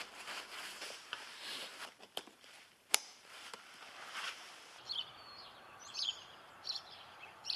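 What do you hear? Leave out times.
Rustling of backpack fabric and cord as a pack is handled and its drawstring pulled.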